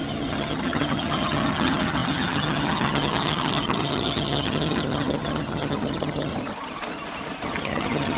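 Battery-powered Power Wheels Gator ride-on toy driving through a mud puddle: its electric drive motors and gearboxes run steadily while the wheels churn through mud and water. It eases off briefly about six and a half seconds in.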